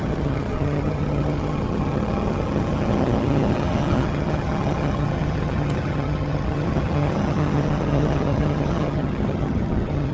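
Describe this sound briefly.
Heavy wind rush over the rider's microphone at about 150 km/h, with a KTM Duke 390's single-cylinder engine running underneath.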